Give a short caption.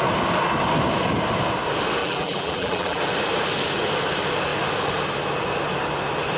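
Boeing 737-800's CFM56-7B turbofan engines running as the airliner moves on the ground, a steady jet rush and whine.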